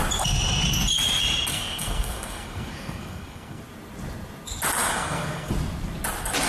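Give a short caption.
Two short table tennis rallies: the ball clicking off the rackets and pinging on the table in quick strokes.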